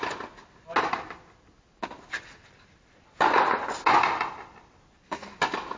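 Frontenis rally: sharp smacks of the rubber ball being struck by stringed racquets and hitting the front wall, each with a short echo. There are about ten hits, some in quick pairs, with the loudest in the middle.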